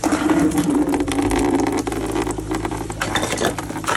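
Rubber buckets of water and ice being handled and emptied: splashing with scattered knocks and clatters of ice against the bucket, over a steady low hum.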